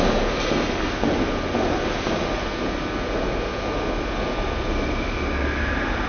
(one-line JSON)
{"title": "berlin, mariendorfer damm: ullsteinhaus - the city, the country & me: entrance hall of the ullstein building", "date": "2013-09-04 11:29:00", "description": "entrance hall, broken lamp, visitors entering or leaving the building\nthe city, the country & me: september 4, 2013", "latitude": "52.45", "longitude": "13.38", "altitude": "46", "timezone": "Europe/Berlin"}